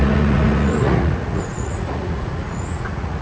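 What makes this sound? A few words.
bird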